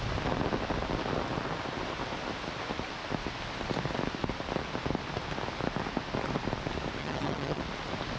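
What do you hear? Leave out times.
Heavy rain falling steadily: a dense, even patter of drops hitting surfaces.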